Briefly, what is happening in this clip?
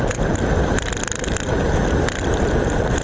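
Seatpost-mounted camera rattling hard on a bicycle during a fast downhill run, over a steady loud rush of wind and tyre noise on asphalt.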